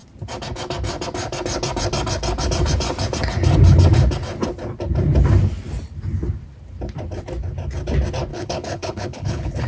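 Felt-tip marker scratching back and forth on paper in rapid coloring strokes, pausing briefly about three quarters of the way through.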